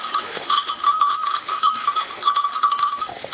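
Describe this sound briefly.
A hunting dog's collar bell rings almost without a break as the dog works through dense bramble, which means it is moving and not on point.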